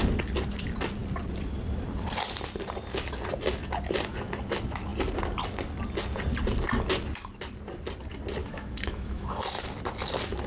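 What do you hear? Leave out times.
Close-miked crunching and chewing as crisp, hollow pani puri shells topped with raw green chillies are bitten and eaten. Dense crackly chewing runs throughout, with a few louder, sharper crunching bites standing out.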